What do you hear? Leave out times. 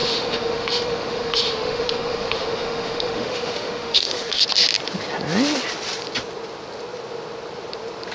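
Kenroy 36-inch spinner ceiling fan running very fast on its high speed: a steady motor hum under the rush of air from the blades.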